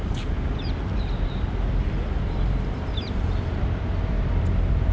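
Several short, high bird chirps over a steady low rumble of outdoor background noise.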